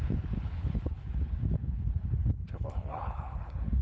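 Wind at the canyon rim: a faint, even rushing of distant wind from the canyon, under a louder, steady low rumble of gusts buffeting the microphone.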